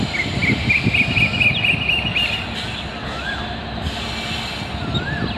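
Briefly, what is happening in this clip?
An express train hauled by a WAP-7 electric locomotive approaching.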